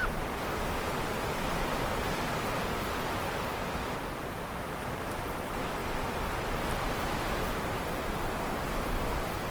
Punta Falcone, Piombino LI, Italy - Waves at Punta Falcone
Waves at Punta Falcone, one of the wildest and most beautifl places in Piombino, Tuscany.
17 March 2018